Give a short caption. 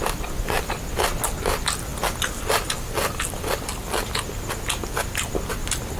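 A person eating rice and curry by hand: chewing and mouth smacks.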